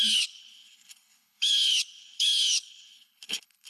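Blue jay giving its harsh "jay" call three times, each call under half a second, from a played recording.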